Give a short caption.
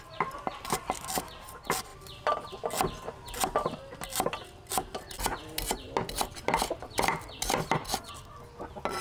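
A cleaver and knife chopping food on thick wooden chopping blocks.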